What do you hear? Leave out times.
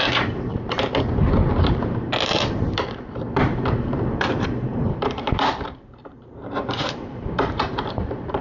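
LEGO bricks clicking and clattering in irregular bursts: loose plastic pieces being picked through on a tabletop and pressed together.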